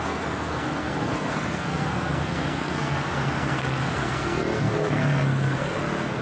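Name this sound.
traffic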